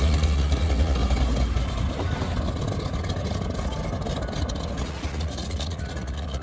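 Single-engine floatplane's propeller engine running as the plane taxis on the water, a steady engine sound that eases slightly as it moves away.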